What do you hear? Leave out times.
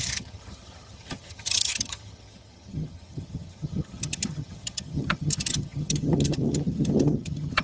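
Hand ratchet with a 12 mm low-profile hex socket turning a dummy plug in a 6.0 Power Stroke diesel's oil rail.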